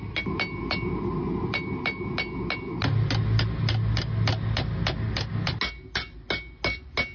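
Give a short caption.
Blacksmith's hand hammer striking hot steel from an old lawn mower blade on an anvil: a long run of quick, regular blows, each with a bright metallic ring from the anvil, over a steady low rumble.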